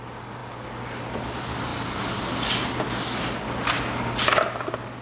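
Rustling and shuffling as a person moves up to a whiteboard, growing louder, with three brief swishes in the second half, over a steady low hum.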